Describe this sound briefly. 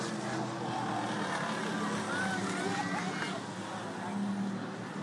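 Race car engines running around an oval track, a steady drone that rises and falls as the cars pass and is loudest late on, with voices from the grandstand crowd over it.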